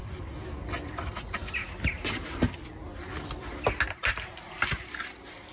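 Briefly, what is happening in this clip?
Stones being worked on a dry stone wall.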